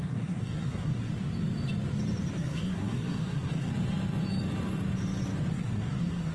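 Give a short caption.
Steady low rumble of a passing electric commuter train.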